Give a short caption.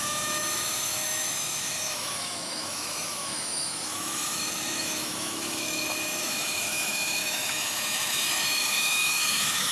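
Electric Blade SR radio-controlled helicopter in flight, its motor and rotor giving a steady high whine.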